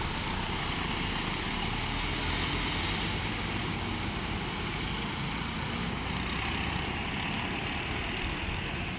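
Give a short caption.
Road traffic going round a hairpin bend: light diesel trucks and motorcycles passing, with steady engine and tyre noise.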